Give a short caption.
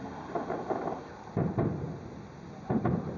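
Distant aerial firework shells bursting during a fireworks finale.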